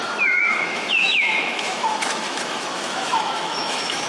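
Young macaque squealing: a few short, high-pitched calls that slide down in pitch, the loudest pair about a second in, followed by fainter, lower calls.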